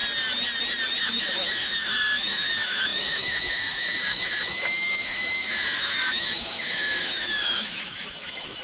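High-speed rotary tool whining as its sanding drum grinds rust off a steel claw hammer head; the pitch wavers and dips as the drum bears on the metal. The sound changes near the end as the tool is worked with a cut-off disc.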